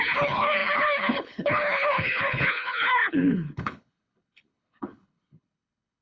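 A long, wavering scream held at one high pitch, sliding down into a lower groan and cutting off about three and a half seconds in: a mock death cry after eating the lollipop said to be poisoned. A few faint clicks follow.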